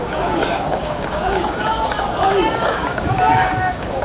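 Australian rules footballers shouting and calling to one another on the field, several voices overlapping, the loudest calls in the second half. A steady low rumble of wind on the microphone lies under them.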